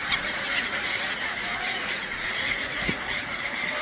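A large flock of gulls calling all at once: a dense, continuous chorus of overlapping high squealing cries.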